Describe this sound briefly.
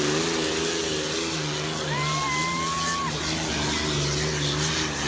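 Diesel engine of a John Deere pulling tractor working hard under load.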